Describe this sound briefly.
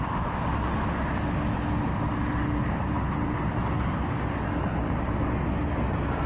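Road traffic on a multi-lane street.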